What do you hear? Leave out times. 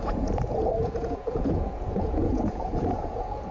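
Muffled underwater sound from a GoPro held under the water: water rushing and knocking against the camera housing in uneven surges, with a faint steady hum underneath.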